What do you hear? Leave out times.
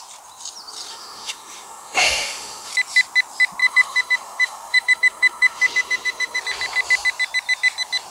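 Handheld metal-detecting pinpointer beeping in fast, even pulses as it is worked over a dug soil plug.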